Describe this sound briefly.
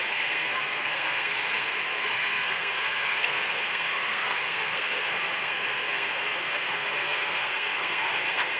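A freight train's hopper wagons rolling past on the rails: a steady wheel-and-rail noise.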